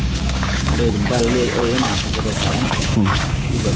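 Indistinct voices talking, with a short louder vocal sound about three seconds in, over water sloshing as water buffalo wade in a shallow pond.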